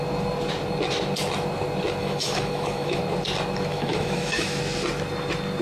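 Irregular sharp clicks and light taps, about one or two a second, over a steady low hum.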